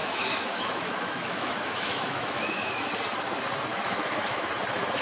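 Steady outdoor rushing noise, like running water, with a few faint high chirps over it; the sound cuts out completely for about half a second near the end.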